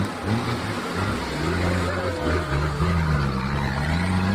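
An off-road buggy's engine revving hard, its pitch rising and falling, with a rough rushing noise over it.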